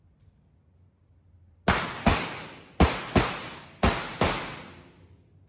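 Revolver fired six times as three quick double taps, the two shots of each pair less than half a second apart and about a second between pairs. Each shot echoes briefly off the range's walls.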